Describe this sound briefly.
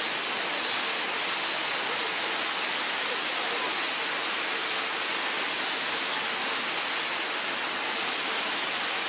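Steady rushing of water at the Pala-U waterfall, an even hiss that does not change.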